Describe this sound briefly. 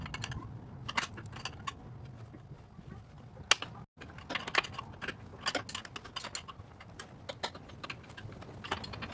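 Plain open-end wrench clinking against a bolt head and the steel transmission bracket as it is refitted and turned a little at a time to tighten the bolt. The sound is a quick, uneven series of small metal clicks and clinks.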